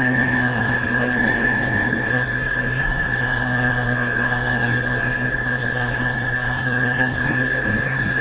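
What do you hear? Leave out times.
Electric motor and propeller of a HobbyKing Sky Eye RC plane at cruise, heard from its onboard camera: a steady whine with air rushing past.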